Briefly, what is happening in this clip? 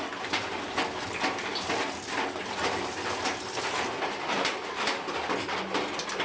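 Tap water running and splashing while slimy eels are rinsed and rubbed by hand in a sink and steel bowls, a steady wet splashing with many small slaps and drips.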